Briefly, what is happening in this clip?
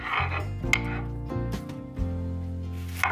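A chef's knife slicing onion on a wooden end-grain cutting board: about eight sharp, irregularly spaced knocks of the blade on the board, with crisp crunching of the onion between them.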